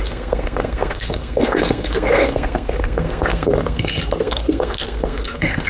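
Close-up chewing of soft scalloped potatoes with ketchup, with small wet mouth clicks and smacks scattered throughout.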